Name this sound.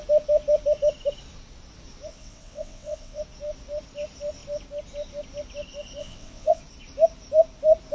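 animal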